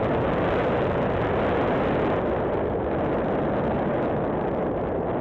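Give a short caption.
Radian Pro electric glider's brushless motor and propeller humming steadily.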